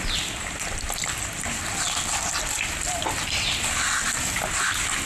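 Termite mushrooms being scrubbed with a sponge and a steel-wool scourer in a basin of water: faint, scattered small rubbing and clicking sounds. Faint animal calls sound in the background.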